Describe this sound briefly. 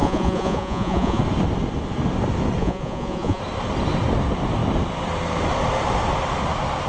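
Motorcycle riding along a road, heard through a helmet-mounted camera's microphone: steady wind buffeting with the bike's engine running underneath.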